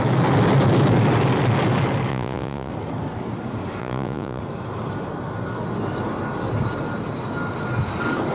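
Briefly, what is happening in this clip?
Jet aircraft engines running on a carrier flight deck.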